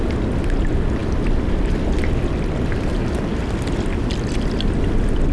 Amble Pier, Morpeth, UK - pattering waves ... up ..? and back ..?
Amble pier ... pattering waves ... waves producing a skipping effect by lapping metal stancheons that separate the main stream from a lagoon ... recorded using a parabolic reflector ...